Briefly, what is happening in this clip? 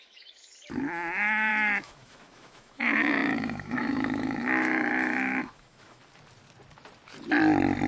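A run of animal calls.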